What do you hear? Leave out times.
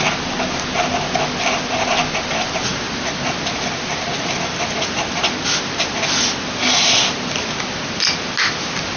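Pens handled at a wooden desk.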